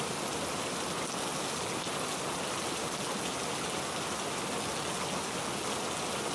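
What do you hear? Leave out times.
Rain hitting a truck's windshield, heard from inside the cab while driving: a steady hiss with scattered sharp ticks of drops.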